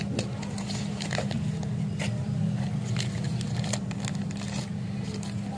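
Plastic lollipop wrapper crinkling and tearing open under the fingers: a few sharp crackles at the start, then scattered light crackles. A steady low hum runs underneath.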